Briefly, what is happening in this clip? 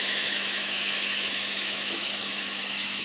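Hot air gun blowing onto a phone's glass back panel to soften its adhesive: a steady hiss of rushing air over a low motor hum.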